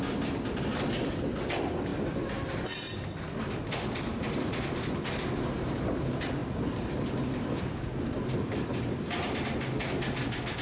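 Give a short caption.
Covered hopper cars of a freight train rolling past close by, their steel wheels clicking over the rail joints in a steady clickety-clack.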